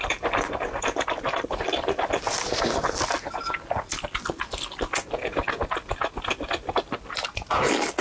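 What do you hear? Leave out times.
Close-miked chewing and biting of oden fish cakes and fish balls.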